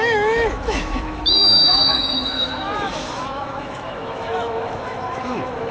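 A referee's whistle blows once, a steady high blast of about a second, and is the loudest sound here. It is preceded by a wavering, drawn-out voice and followed by a few short voices.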